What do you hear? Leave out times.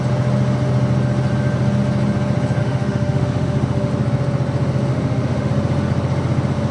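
Loaded lorry's diesel engine pulling slowly uphill in low gear, heard from inside the cab. It is a steady drone with a steady whine above it: the truck is straining under about 15 tonnes on a ghat climb.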